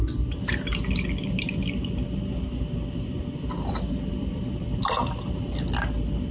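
Shochu poured from a stainless steel jigger into a ceramic teacup of tea: faint trickling and splashing, with a few light clicks, the sharpest about four and a half seconds in.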